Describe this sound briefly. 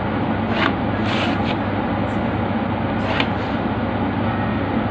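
Pencil drawing lines along a ruler on paper, with the sheet handled: a few short scratches and rustles over a steady background hiss.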